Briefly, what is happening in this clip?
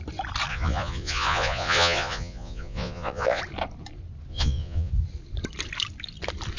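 Water sloshing and trickling in irregular spurts, with a few sharp clicks and knocks in between.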